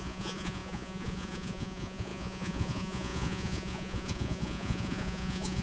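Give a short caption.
Steady low rumble of a running engine, with a few faint clicks and taps.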